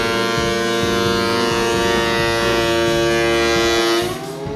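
DeWalt DW735 thickness planer running under load as an end grain board feeds through, a steady machine whine. About three and a half seconds in, the board clears the cutterhead: the sound drops in level and the whine rises slightly in pitch as the motor unloads.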